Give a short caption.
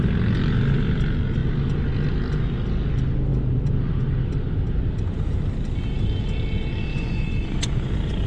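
Inside the cabin of a moving Mercedes-Benz car: steady low engine and road rumble while driving in traffic.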